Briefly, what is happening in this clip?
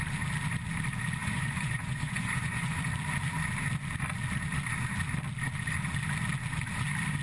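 Steady, loud running noise of steam locomotive 475.179's driving wheels and side rods at about 100 km/h, a dense low rumble and clatter heard close up beside the wheels, with no single knocks or chuffs standing out.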